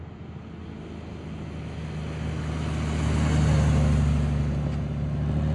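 Honda Gold Wing touring motorcycle's flat-six engine passing by at steady cruising speed. It grows louder as it approaches, is loudest about three and a half seconds in as it goes past, then fades slightly as it moves away.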